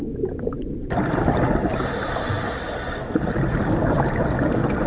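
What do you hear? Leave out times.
Underwater recording of a diver's breathing.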